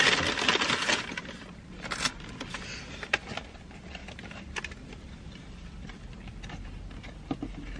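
Rustling of fast-food packaging for about the first second, then scattered small clicks and crinkles of a burger and its paper box being handled during eating. A low steady hum sits under it in the car cabin.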